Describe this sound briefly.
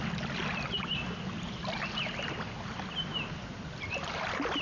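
Lakeshore sounds: water lapping and splashing at the shore.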